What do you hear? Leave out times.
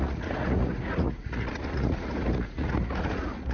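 Wind buffeting the camera microphone as a mountain bike rolls fast down a dirt trail, mixed with tyre rumble and frequent short knocks and rattles from the bike over bumps.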